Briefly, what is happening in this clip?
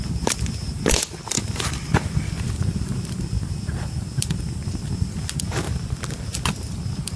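Wood campfire crackling, with irregular sharp pops and snaps over a low steady rumble.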